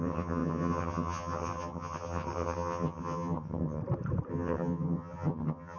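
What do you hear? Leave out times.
Flowing stream water heard through an underwater camera: a steady rushing noise with a rough, crackling texture.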